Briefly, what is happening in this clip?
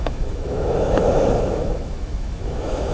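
A man breathing close to the microphone: about four slow, soft breaths.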